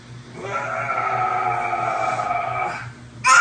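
A baby's long, drawn-out vocal "aaah", starting about half a second in and held steady for over two seconds before dipping slightly in pitch, then a sudden louder squeal right at the end.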